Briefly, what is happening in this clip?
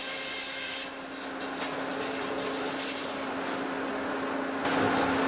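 Jackson Big Jack portable sawmill running.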